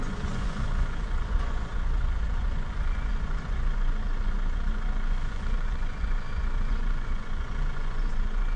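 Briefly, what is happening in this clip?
Car engine idling with a steady low rumble.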